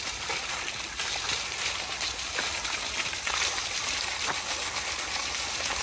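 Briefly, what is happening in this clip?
Ornamental fountain: a single water jet falling back into its basin and pond, a steady splashing.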